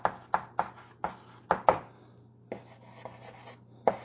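Chalk writing on a blackboard: a quick run of sharp taps and strokes for about two seconds, then a softer, longer scratching near the end.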